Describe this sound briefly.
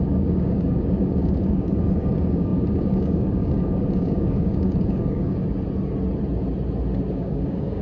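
Cabin noise inside an Airbus A320-200 taxiing: the jet engines at low taxi power give a steady hum with a low drone.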